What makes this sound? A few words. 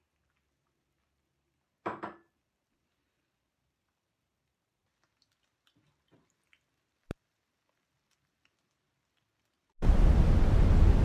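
static noise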